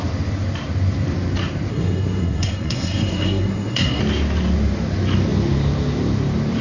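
Metal ladle stirring a coconut-milk curry in a wok, clinking and scraping against the pan several times, with the sharpest knock about four seconds in. A steady low rumble runs underneath.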